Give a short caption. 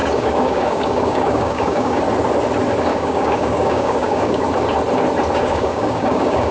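LG front-loading washing machine drum turning and tumbling a load of wet laundry, a steady churning with a low motor hum during the 60°C Staincare wash.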